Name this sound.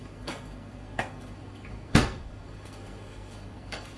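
refrigerator door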